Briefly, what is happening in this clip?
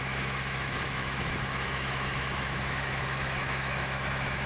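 Fishing boat's inboard diesel engine running steadily under way, a constant low drone, with the rush of water along the hull.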